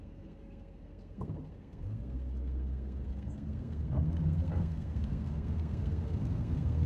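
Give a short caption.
Rain pattering on a car's windshield, heard from inside the cabin, together with the car's engine and tyres on the wet road.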